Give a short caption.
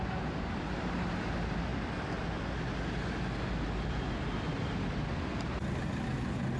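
Outdoor street traffic noise, a steady rumble of passing vehicles.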